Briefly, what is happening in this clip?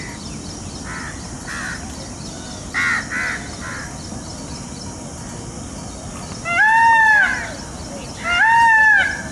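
Scattered short bird calls over a steady high hiss.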